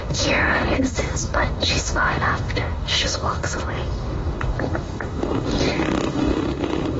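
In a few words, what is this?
kitten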